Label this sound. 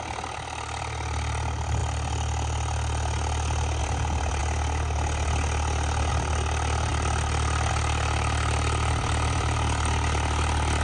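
tractor engine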